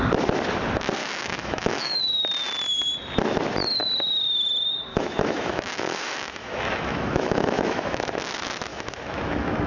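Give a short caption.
A 138-shot consumer fireworks cake firing: a rapid, continuous barrage of launches and bursts with crackling.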